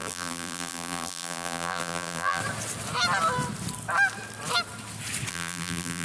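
Canada geese honking, a run of short calls from about one and a half to four and a half seconds in, as the flock flies off over the water.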